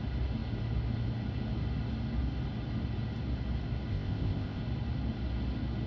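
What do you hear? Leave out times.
Steady low rumble of a Belgian Railways I10 passenger coach running along the track at speed, heard from inside the coach.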